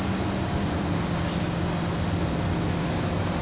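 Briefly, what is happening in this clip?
Interior of an electric MRT train braking into a station.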